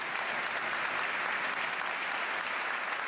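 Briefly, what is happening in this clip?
Audience applauding.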